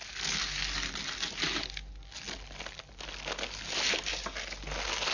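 Kitchen knife slicing and chopping crisp vegetables on a cutting board: a run of irregular crunching, crackling cuts.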